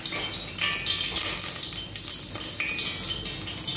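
Food in a steel pot on a gas stove sizzling and bubbling: a steady hiss with many small crackles.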